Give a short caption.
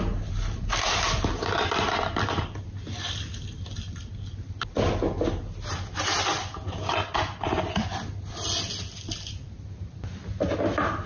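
Irregular clattering and rattling as small plastic containers of glitter and sequins are shaken and tipped over a glass dish of slime, with sharp clicks as containers are handled and set down on a hard table.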